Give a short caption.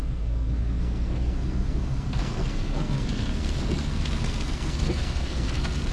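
Steady low rumble of a vehicle on the road in heavy rain, heard from inside the cabin, with faint scattered ticks over it.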